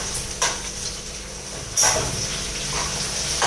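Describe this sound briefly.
Onion, tomato and ginger-garlic paste frying in a pot with a steady sizzle. A spatula stirs through it and clicks against the pan now and then.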